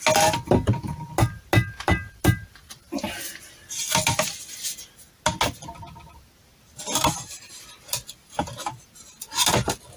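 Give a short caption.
Bricklaying with a steel trowel and old cored bricks: irregular sharp taps and metallic clinks as the trowel strikes and settles the bricks, with a few longer scrapes of the trowel through mortar.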